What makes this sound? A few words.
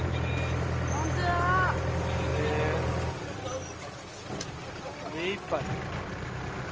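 boat engine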